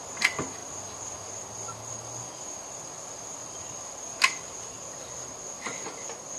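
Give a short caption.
Steady high-pitched trilling of insects, with a few sharp clicks and taps scattered through it.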